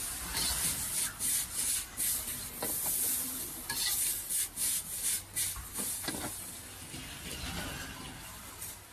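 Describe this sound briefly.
Metal ladle and spatula scraping and tossing noodles in a hot wok, in quick repeated strokes over sizzling, with a few sharp clanks of metal on the wok.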